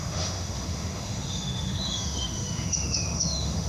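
High, thin bird chirps: a faint whistle sliding slowly down in pitch, then three quick downward chirps about two and a half seconds in, over a low steady rumble of outdoor background noise.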